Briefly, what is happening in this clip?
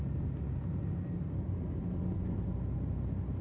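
Cummins ISL9 inline-six diesel engine of a 2010 NABI 40-foot transit bus, heard from the rear of the cabin, running under load.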